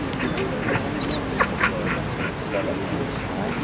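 Spectators' murmur with several short, high-pitched squeaks and chirps scattered through it, the sharpest about one and a half seconds in.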